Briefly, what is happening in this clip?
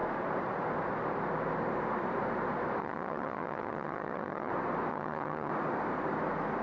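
Diesel multiple-unit trains standing at the platforms with their engines idling: a steady, even drone that does not change.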